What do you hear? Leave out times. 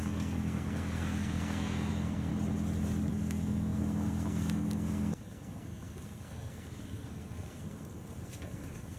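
Crawler crane's engine running loud and steady under load as the grab hoists scrap iron.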